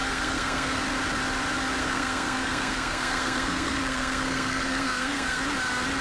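Radio-controlled jersey skiff's motor running at a steady pitch, heard from on board the hull, over a constant rush of water and wind; the pitch wavers briefly near the end.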